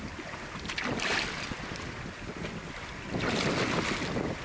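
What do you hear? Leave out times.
Wind buffeting the microphone, with choppy water around a small boat.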